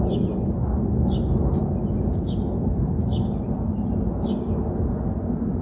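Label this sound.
bird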